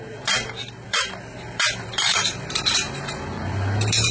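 Metal rod knocking against the internal parts of a PR900W PCP air rifle to drive out its valve and hammer mechanism: five or six sharp metallic knocks about half a second apart, then a quick run of clinks near the end.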